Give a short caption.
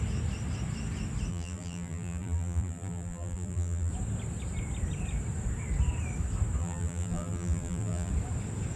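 Evening outdoor ambience: a steady high-pitched insect drone, with short chirping bird calls now and then over a low rumble.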